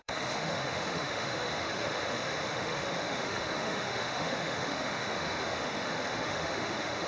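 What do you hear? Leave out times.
Shallow, boulder-strewn river rushing through small rapids: a steady, loud hiss of running water.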